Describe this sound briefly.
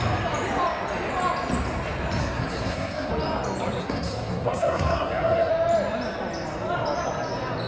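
Basketball being dribbled on a wooden gym floor amid many short, high sneaker squeaks, over steady crowd chatter echoing in a large hall.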